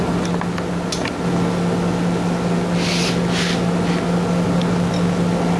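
Steady low hum, with a few faint clicks in the first second or so and two short hissing rustles about three seconds in, the kind made by handling a bowl of dry cat food.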